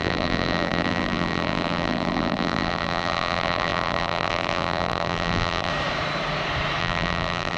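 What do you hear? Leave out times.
Embraer 170 twin turbofan jet engines at takeoff thrust during the takeoff roll and climb-out: a steady jet noise with a high whine that slowly fades as the plane moves away.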